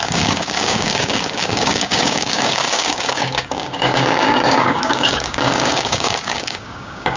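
Thin clear plastic bag crinkling loudly as it is handled and opened, with plastic kit parts shifting inside; the crinkling stops briefly near the end.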